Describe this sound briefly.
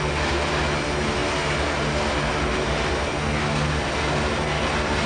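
GE Dash-9 diesel locomotive engine running with a steady low drone, over the rumble of loaded iron-ore cars rolling along the rails.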